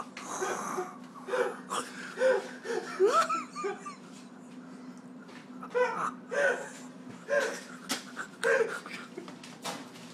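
Laughter in short repeated bursts, some of them high squeaky giggles, with a few wheezy breaths between.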